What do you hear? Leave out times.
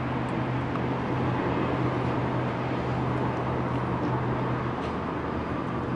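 City street traffic noise.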